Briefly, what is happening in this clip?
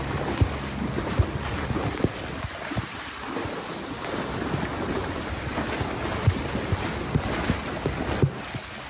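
Steady rush of fast-flowing flash-flood water mixed with wind on the microphone, with a few scattered sharp ticks.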